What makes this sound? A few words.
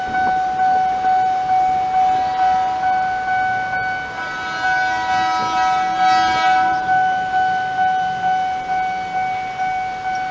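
level crossing, train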